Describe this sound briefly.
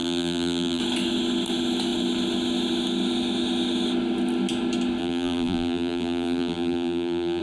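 TIG welding torch tacking thin stainless steel tube sections together. There are three spells of hissing arc.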